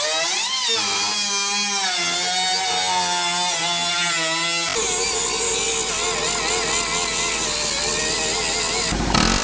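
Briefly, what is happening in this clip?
Air-powered cutoff wheel cutting through the sheet-metal cab of a Nissan D21 Hardbody, its whine wavering up and down in pitch as it loads into the metal.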